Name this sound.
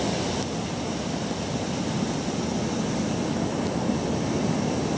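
rushing water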